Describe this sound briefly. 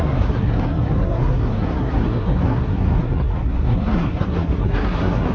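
Low rumble of a Subaru Forester driving on a snow-covered dirt road, picked up from outside the car.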